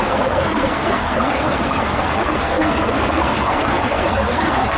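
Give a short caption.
River water flowing over a stony bed, a steady babbling rush.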